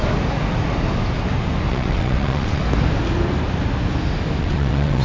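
Steady city street noise of traffic on wet roads, with a low rumble underneath.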